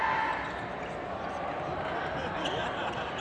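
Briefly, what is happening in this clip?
Basketball game in a large gym: steady crowd chatter, a ball being dribbled on the hardwood court, and many short high sneaker squeaks.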